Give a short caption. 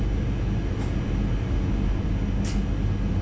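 Steady low rumble of an NS intercity train running along the track, heard from the driver's cab.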